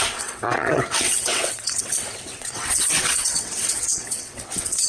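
Two dogs play-growling as they wrestle, with one loud growl about half a second in and quieter grumbles and scuffling after.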